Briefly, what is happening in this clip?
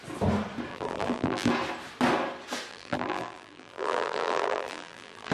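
Irregular knocks, bangs and scraping from bread-making work at a stainless-steel table.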